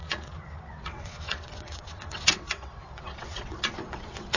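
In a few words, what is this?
mower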